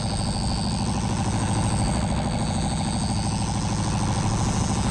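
Fishing boat's diesel engine running steadily, loud and close, with a fast, even low throb.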